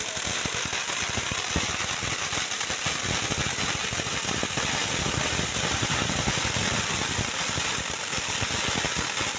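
Ground fountain firework (anar) spraying sparks: a steady, loud hiss thick with fine crackling.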